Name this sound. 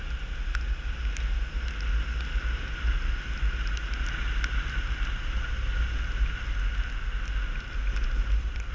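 motorcycle engine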